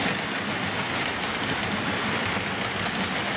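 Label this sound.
model train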